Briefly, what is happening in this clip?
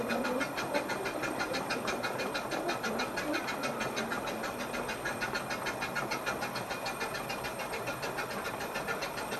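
Narrow-gauge steam locomotive running at speed, with a fast, even beat from its exhaust and running gear over the rail noise.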